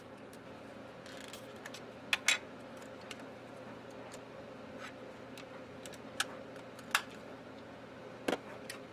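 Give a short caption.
Plastic Panasonic KX-TG6074 cordless phone handsets being handled and set down on a wooden desk: scattered sharp clicks and knocks, about a dozen, over a steady low hum.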